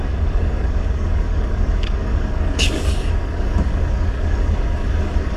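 Lorry engine running, a steady low rumble heard from inside the cab, with a short hiss about three seconds in.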